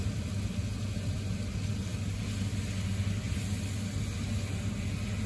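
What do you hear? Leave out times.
Chicken pieces and spices sizzling steadily as they fry in a hot non-stick frying pan, over a low steady hum.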